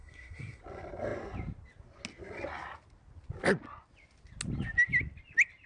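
An old Rottweiler growling in play as it tugs at a ball, then barking once about three and a half seconds in and again near the end.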